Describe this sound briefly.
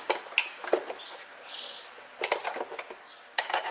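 Irregular metallic clicks and clinks of a socket wrench and loose hardware while the air intake duct is unbolted from the throttle body in a car engine bay. The clicks come in scattered bunches.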